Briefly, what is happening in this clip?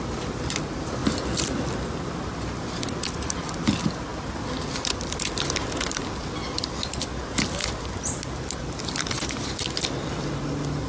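Small irregular metal clicks and taps as a tool works inside a brass dimple lock.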